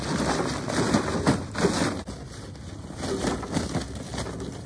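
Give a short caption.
Charcoal briquettes poured from a bag onto a steel park grill.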